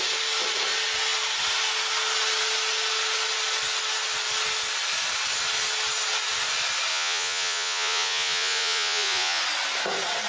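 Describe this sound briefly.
Handheld rotary power tool running under load, abrading steel to clean the repair panels back to bare metal for spot welding.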